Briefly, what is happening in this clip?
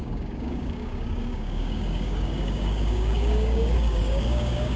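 Inside a Scania K230UB Omnilink single-deck bus underway.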